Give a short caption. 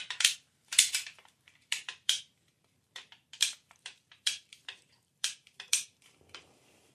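Clear plastic candy packaging crinkling and crackling as a toddler handles it, in irregular bursts of sharp crackles with short pauses.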